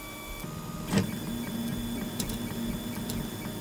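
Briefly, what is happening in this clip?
Printrbot Simple 3D printer's stepper motors whining as they move the print head and bed, the pitch jumping with each new move.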